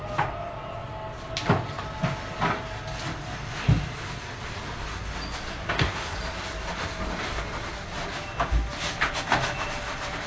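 Irregular knocks and clatters of kitchen cleaning work, as household items are handled and a kitchen cabinet is opened, over a faint steady hum.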